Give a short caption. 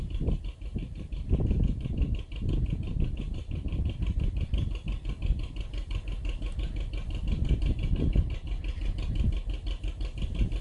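A working narrow boat's engine running steadily as the boat moves along the canal, with a fast, even beat.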